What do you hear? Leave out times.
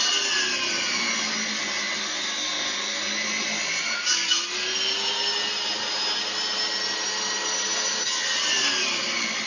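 Table saw cutting tenon cheeks in a board held upright against the blade.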